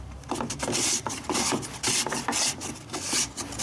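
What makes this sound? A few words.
chainsaw tensioner knob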